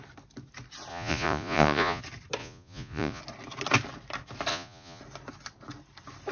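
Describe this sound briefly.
Plastic binder sleeves crinkling and rustling as they are handled, with scattered light taps and clicks.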